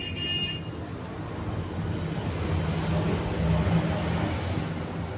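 Low engine rumble of a passing road vehicle, swelling to its loudest about four seconds in and then easing off. A brief high chirp sounds right at the start.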